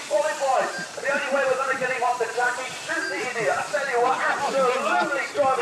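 Speech: a man talking throughout, over a steady hiss.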